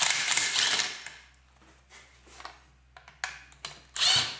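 Cordless impact driver hammering as it undoes the base valve nut in the bottom of a KTM fork leg. It runs in two bursts: one of about two seconds at the start and a shorter one near the end, with a few light ticks between.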